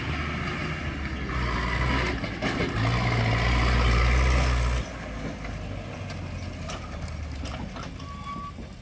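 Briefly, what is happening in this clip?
Tractor engine running hard, loud and deep.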